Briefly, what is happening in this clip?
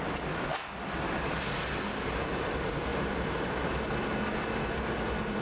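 Steady machine noise with a low hum from a running continuous charcoal carbonization furnace.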